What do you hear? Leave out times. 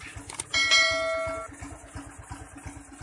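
Honda Wave 110i's single-cylinder four-stroke engine idling with an even beat.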